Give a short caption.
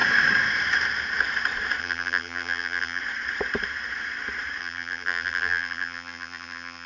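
Wind and road noise rush over a helmet-mounted camera on a moving motorcycle.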